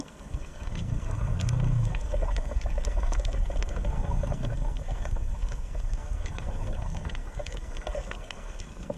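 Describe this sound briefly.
Underwater noise picked up by a submerged camera.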